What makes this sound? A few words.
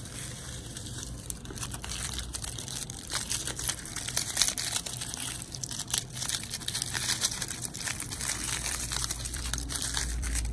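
aluminium foil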